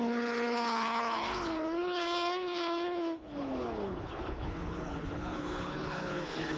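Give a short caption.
Rally car engines on a snow-and-ice circuit, revved hard through the corners, the pitch climbing and dropping over and over with throttle lifts and gear changes as the cars pass.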